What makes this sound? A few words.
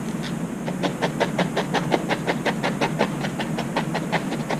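felting needle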